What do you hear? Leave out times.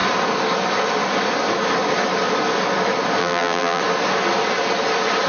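Bulleid West Country Pacific 34046 Braunton letting off steam: a loud, steady hiss with a held ringing tone in it, which does not change as the train slows to a stand.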